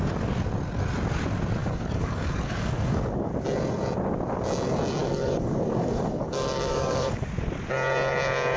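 Wind buffeting the microphone over breaking surf, then three steady horn blasts in the second half, the last one the loudest and about a second long.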